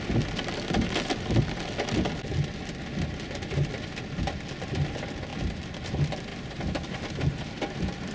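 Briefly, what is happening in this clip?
Heavy rain beating on a 2011 Infiniti EX35's roof and windshield, heard from inside the cabin: a dense, steady hiss with many separate drops knocking.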